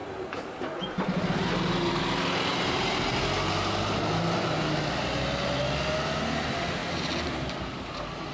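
Volvo B5LH diesel-electric hybrid double-decker bus pulling away: its engine comes in strongly about a second in, with a rising whine as it gathers speed, then fades as the bus moves off.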